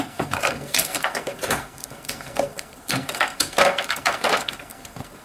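Two small hand towels being soaked in a bucket of ice water, with irregular cracks and clatters of ice cubes knocking together.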